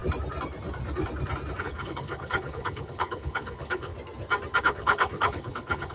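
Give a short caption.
PFAFF computerized embroidery machine stitching out a design: a fast, even run of needle strokes with the hum of the machine running.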